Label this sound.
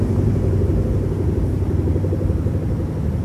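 golf club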